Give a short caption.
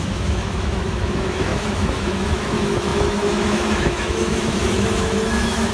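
Freight train's boxcars and flatcars rolling past close by: a steady rumble of steel wheels on the rails, with thin wheel squeals that come and go.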